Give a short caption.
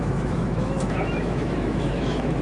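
Steady drone of a jet airliner's cabin in flight, engine and airflow noise, with faint voices mixed in.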